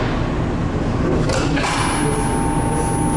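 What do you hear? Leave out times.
CIDAN Futura Plus 30 sheet-metal folding machine folding a steel panel.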